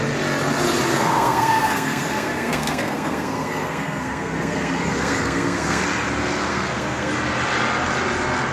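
A pack of street stock race cars running at speed on the track, several engines at once, their pitch rising and falling as they pass and loudest in the first couple of seconds.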